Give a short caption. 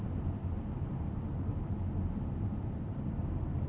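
Engine and road noise of a Toyota RAV4 heard from inside the cabin.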